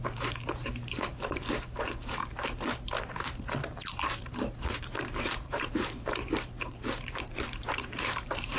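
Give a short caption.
Close-miked chewing of chocolate mousse cake: many small mouth clicks and smacks.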